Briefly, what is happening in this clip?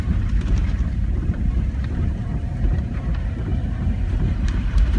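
Steady low rumble of a vehicle driving through heavy storm rain, heard from inside the cabin, with faint ticks over it.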